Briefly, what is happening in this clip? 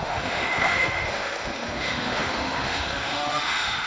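A 125cc two-stroke go-kart engine buzzing as the kart accelerates.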